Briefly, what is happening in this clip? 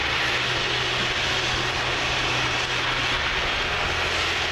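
Case IH Quadtrac 620 track tractor's engine running steadily under load while pulling a cultivator and roller.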